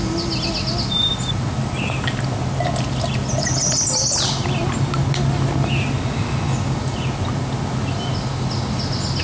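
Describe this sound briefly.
Small birds singing short, high, rapid trills several times over a steady low hum, with a few sharp clicks and taps from camp cooking gear being handled.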